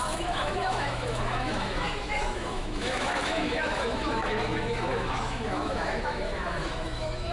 新竹市公有竹蓮零售市場, Hsinchu City - Walking in the market inside
Walking in the market inside